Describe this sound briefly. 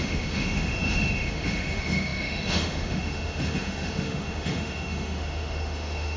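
Loaded flatcars of a Norfolk Southern mixed freight train rolling past with a steady low rumble.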